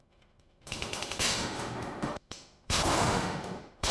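Bolt cutters snapping through the steel wires of a wire shelf as it is cut to length: three sharp snaps about a second and a half apart, each ringing briefly, with a few light clicks just before the first.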